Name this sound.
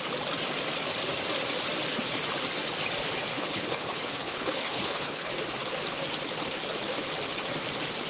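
water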